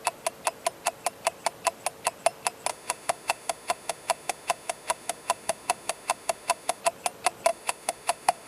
Old Pocketwatch Loop
Seamlessly loopable recording using a contactmicrophone on an old pocketwatch.
Ran it through a DBX 586 Vacuum Tube Preamp
chronometer, chronometre, clock, loop, loopable, pocketwatch, tick, ticking, time, watch